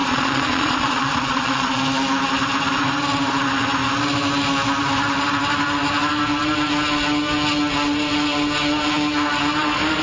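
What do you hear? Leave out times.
TBS Discovery quadcopter's four electric motors and propellers whining steadily in flight, heard from the camera on its frame.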